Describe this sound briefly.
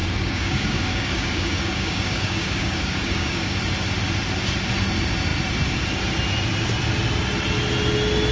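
Boeing 747-400's Rolls-Royce RB211 turbofans heard from inside the cabin while taxiing: a steady low rumble under several engine whines.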